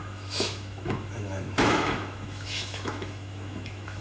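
Hand-cranked plastic food chopper worked on a table, giving short rasping bursts, with one loud sharp knock about two seconds in.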